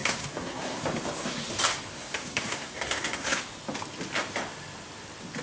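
Scattered, irregular soft clicks and light knocks.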